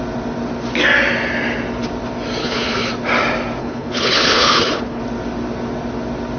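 A man's three forceful, breathy breaths, about a second apart, as he strains to bend a 3/8-inch brass bar by hand.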